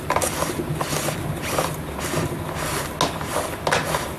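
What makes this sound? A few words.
sushi maker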